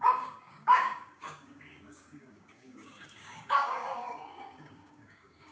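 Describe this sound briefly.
A pug barking excitedly.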